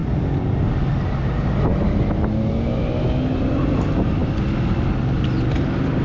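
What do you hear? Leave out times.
Wind rushing over a bike-mounted action camera's microphone at cycling speed, with road noise.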